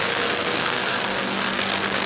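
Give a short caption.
Štore 404 Super tractor's diesel engine running steadily under way, heard from inside the cab.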